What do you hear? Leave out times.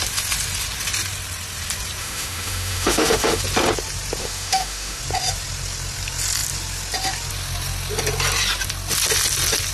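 Cabbage fritters sizzling as they fry in oil in a non-stick pan, a steady hiss broken by occasional sharp knocks and scrapes.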